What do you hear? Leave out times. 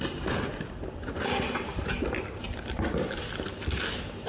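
Cardboard box being opened by hand: the flaps and tuck-in lid scraping and rubbing, with several sharp snaps and knocks.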